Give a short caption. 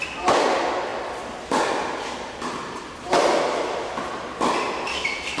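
Tennis balls struck by rackets in a baseline rally.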